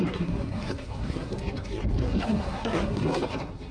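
Water sloshing and trickling against a boat's hull, over a low rumble.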